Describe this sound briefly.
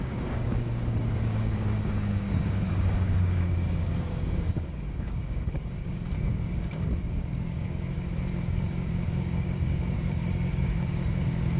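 Motorcycle riding along the road, its engine running at a steady note over wind and road rush.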